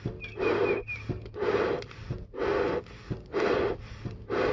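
Bee smoker bellows squeezed again and again, about one puff of air a second, each puff a short whoosh that fans the smouldering leaf fuel to build up its bed of coals.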